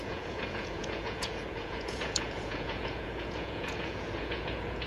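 TEP70 diesel passenger locomotive approaching with its train: a steady rumble of engine and rolling wheels, with a few brief high-pitched squeaks.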